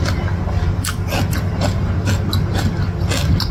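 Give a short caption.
Close-miked chewing of a mouthful of raw cucumber: many small wet crunches and mouth clicks, over a steady low hum.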